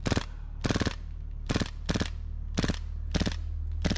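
Airsoft rifle firing in short bursts, about two a second, each burst a quick rattle of several shots, over a steady low hum.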